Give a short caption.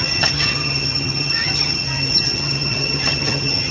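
A steady high-pitched whine held on one pitch with overtones, over a low rumble.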